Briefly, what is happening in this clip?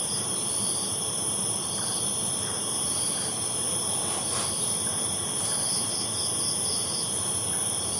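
Night insects such as crickets chirping without pause.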